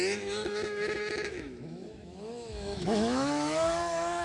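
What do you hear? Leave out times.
Stunt motorcycle engine revving hard.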